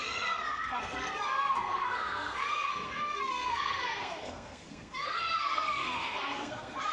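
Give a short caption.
Many children's voices shouting and calling out over one another in a large hall with a lot of echo.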